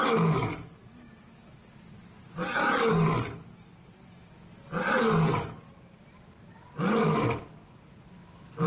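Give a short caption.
Male lion roaring: six loud calls, each falling in pitch, coming quicker and shorter as the bout goes on.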